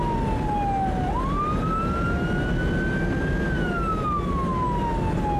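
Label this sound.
siren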